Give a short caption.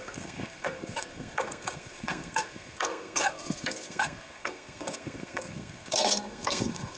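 Metal tongs clicking and scraping against the inside of a cast-iron camp oven as spent charcoal briquettes are picked out and the ash raked over during a coal change.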